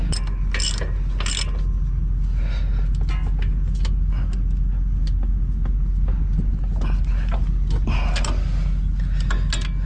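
Scattered metallic clicks and clinks of hand tools on the brake assembly as a bolt is threaded in and tightened, with a steady low hum underneath.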